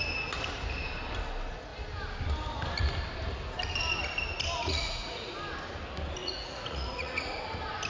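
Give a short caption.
Badminton rallies on a hardwood gym floor: repeated sharp racket strikes on the shuttlecock, sneaker squeaks and footfalls, over a murmur of voices echoing in the large gym.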